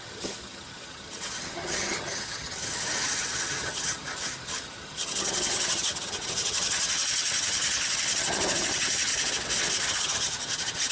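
Graphite pencil scratching across sketchbook paper. There are scattered short strokes at first, then several seconds of rapid back-and-forth shading strokes, the loudest part, which taper off near the end.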